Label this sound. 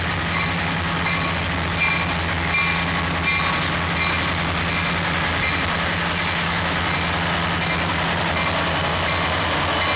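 freight train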